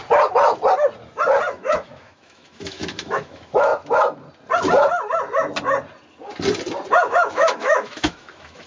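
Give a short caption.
A dog barking over and over, in runs of quick barks with short pauses between them.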